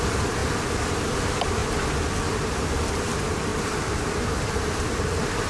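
Honeybees buzzing in a steady hum, with a single short click about one and a half seconds in.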